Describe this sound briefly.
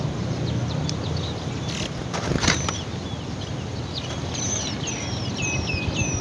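Songbird nestlings begging at the nest.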